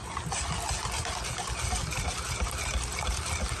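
Wire whisk beating wet banana bread batter in a stainless steel mixing bowl, with quick, irregular clinks and knocks of the whisk against the bowl.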